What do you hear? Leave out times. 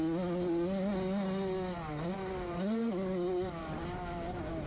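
Honda CR85's two-stroke single-cylinder engine revving hard under load, its pitch climbing and dropping sharply again and again through gear changes.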